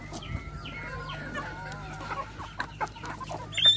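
A mixed flock of free-range chickens clucking and calling as they feed, many short overlapping calls. One long drawn-out call runs through the first half, and a sharp, loud squawk comes just before the end.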